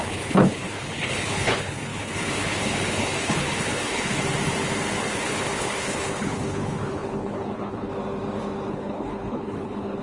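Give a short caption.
Wadkin table saw running free with its dust extraction, a steady machine hum and hiss.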